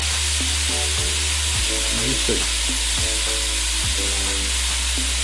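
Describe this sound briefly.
Shrimp sizzling as they fry in oil in a nonstick wok, stirred with a wooden spatula.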